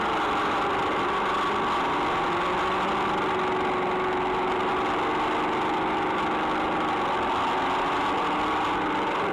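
Demolition derby car engines running and revving, loud and steady, their pitch wavering up and down.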